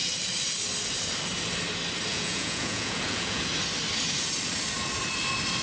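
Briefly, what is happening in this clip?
Double-stack intermodal freight cars rolling past on a curve, their steel wheels squealing against the rails in high-pitched tones that come and go over a steady rumble of wheels on track. The squeal is flange squeal from the curve.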